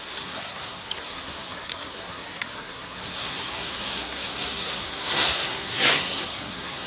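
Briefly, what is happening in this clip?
A tarp crinkling and rustling as it is unfolded.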